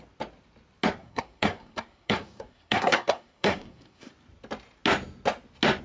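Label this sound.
hammer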